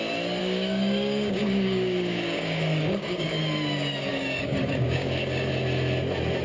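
Porsche 997 GT3 RSR's flat-six engine running, heard from inside the cockpit. The revs climb, dip briefly about one and a half seconds in, and climb again. From about three seconds in they fall away, then hold steady at a lower pitch.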